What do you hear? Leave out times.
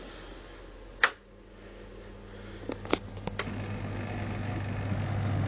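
Dehumidifier running: a few light clicks.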